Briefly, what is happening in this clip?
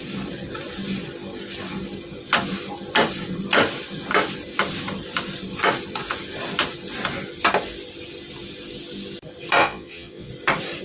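Silicone spatula stirring and scraping a sticky desiccated-coconut and caramel mixture around a non-stick frying pan over low heat, with a faint steady hiss.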